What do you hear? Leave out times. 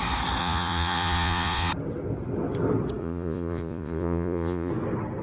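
Electric heat gun running, a steady airy hiss over a fan rumble.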